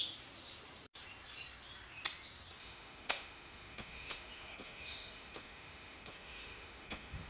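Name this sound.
lovebird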